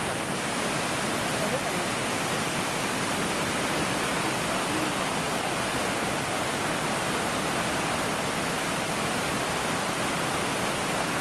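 Little Manitou Falls: water pouring over the falls in a steady, unbroken rush.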